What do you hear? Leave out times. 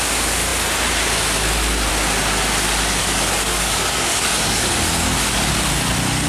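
Heavy rain pouring steadily, with the low drone of passing trucks' diesel engines underneath.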